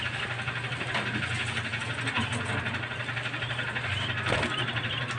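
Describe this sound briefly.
A flock of budgerigars chattering and warbling continuously, over a steady low hum, with a few brief knocks.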